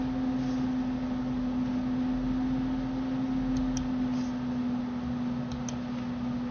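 A steady hum with a few faint computer-mouse clicks, in pairs about three and a half and five and a half seconds in.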